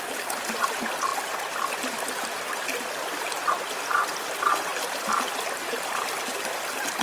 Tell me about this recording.
At a part of the Utsunoya pass that runs along a river there was a particular bend where I suddenly heard this chorus of frogs that I hadn’t heard until this point. After recording for only a minute I was interrupted by a local who asked what I was doing. Her name is Hinata and she invited me around to her house for tea, but I eventually ended up staying for the night. Returning to the bend in the river the next morning the frogs were still singing so I made a longer recording. What I found interesting is that I did not hear this kind of frog even once for the remainder of my journey along the Tōkaidō; what I’d like to believe (perhaps a little naively) is that someone who like me has walked the entirety of the Tōkaidō would be able to listen to this recording and know exactly where it was taken.